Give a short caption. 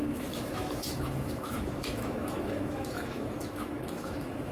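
Fingers mixing rice into chicken curry on a plate: soft squishing with scattered sharp clicks.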